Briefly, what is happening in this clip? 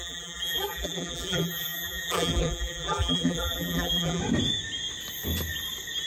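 Wooden posts being pulled from a stacked pile and dragged.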